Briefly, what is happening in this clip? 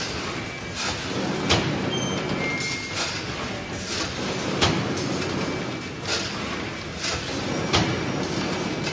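Automatic hinge joint field fence machine running through its weaving cycle.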